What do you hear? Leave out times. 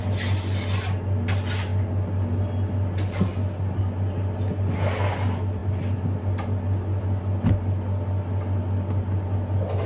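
Scattered scraping strokes and a few light clicks as a cake scraper and palette knife work cream on a cake spinning on a turntable, over a steady low hum.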